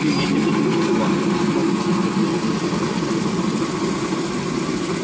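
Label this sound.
engine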